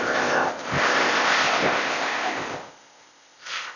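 Metal lathe parts, a cast belt pulley and the old DC motor, slid and dragged across a workbench top: a continuous scraping rub for about three seconds with a short break near the first second, then one brief scrape near the end.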